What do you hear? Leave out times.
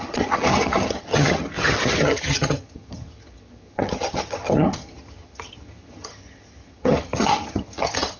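A cardboard product box being opened by hand: plastic wrap crinkling and tearing, cardboard rustling and scraping, with many sharp clicks and taps.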